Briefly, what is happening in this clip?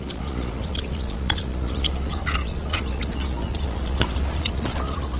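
Outdoor ambience.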